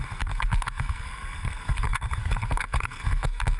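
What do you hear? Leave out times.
Dirt bike riding a rough wooded trail, its engine a muffled low drone heard through a GoPro's waterproof housing. Frequent sharp knocks and rattles come from the bike and camera jolting over bumps.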